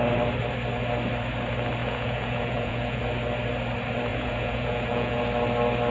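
A steady machine hum with several held tones over an even hiss, unchanging throughout.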